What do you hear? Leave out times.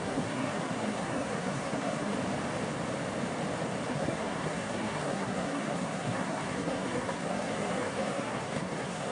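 Fast mountain river running over rocks: a loud, steady rush of white-water rapids.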